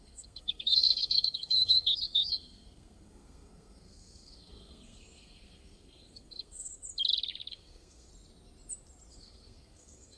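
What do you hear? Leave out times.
Songbirds singing.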